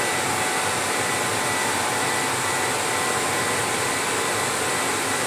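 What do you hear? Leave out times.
Laser engraving machine running through a raster engraving job: a steady rush of air from its fans and blowers, with a faint steady high whine.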